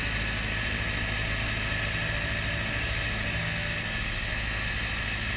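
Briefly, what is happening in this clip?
Valtra N142D tractor engine running steadily, with the hiss of the STARK rotary broom spinning and sweeping grit off the road.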